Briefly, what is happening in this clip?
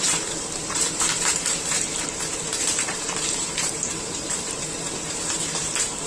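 Buns frying in oil in an electric pot: faint, irregular crackling and popping.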